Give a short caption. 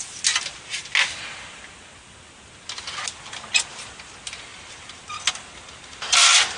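Hands handling a plastic VHS cassette shell with loose tape: scattered light clicks.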